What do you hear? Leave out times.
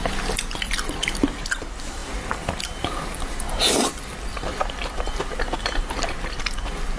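Close-up mouth sounds of someone biting and chewing soft, fatty braised meat: irregular wet smacks and squishy clicks.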